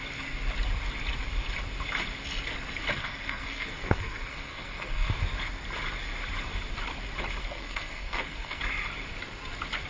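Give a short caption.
El Toro sailing dinghy under way.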